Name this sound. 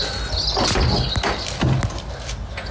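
handling noise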